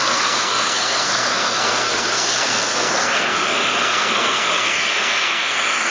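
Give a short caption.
Oxy-acetylene cutting torch hissing steadily as it cuts through the race of a seized ball bearing on a steel electric motor shaft.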